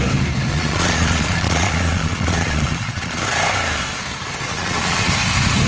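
Ducati Scrambler Icon's air-cooled 803 cc L-twin idling steadily through its stock exhaust, dipping slightly in loudness for a moment a little past the middle.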